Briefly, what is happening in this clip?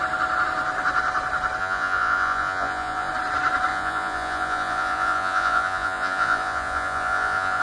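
Ultimaker 3D printer at work printing in wood PLA.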